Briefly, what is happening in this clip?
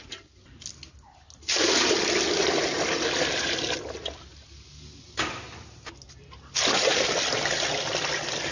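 Water poured from a large pot into an aluminium bucket onto a dry feed mix, gushing in several pours with short breaks between them.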